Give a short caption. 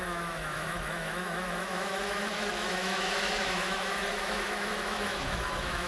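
Onboard sound of a Honda CR125 two-stroke stock moto kart engine running at race pace, its buzzing note rising and falling through the corners.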